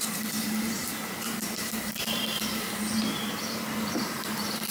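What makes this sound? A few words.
spoon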